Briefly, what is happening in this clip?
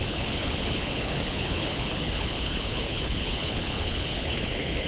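Loud, steady rush of airflow over a camera mounted on the wing of an engineless Fox aerobatic glider in flight. It is wind noise on the microphone with a hissing edge and no engine sound.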